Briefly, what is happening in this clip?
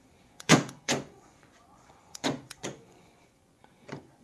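Aftermarket electric door lock actuator in a C3 Corvette door clacking as it is cycled by remote and drives the lock linkage rod.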